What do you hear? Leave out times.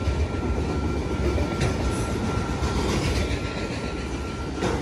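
Enclosed autorack freight cars rolling past at speed: a steady rumble and roar of steel wheels on rail, with scattered clicks and clanks.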